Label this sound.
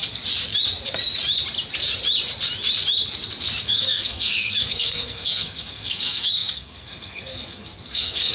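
bird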